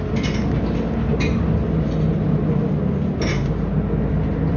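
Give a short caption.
Running noise inside a moving vehicle in city traffic: a steady low hum, with a few short clicks scattered through it.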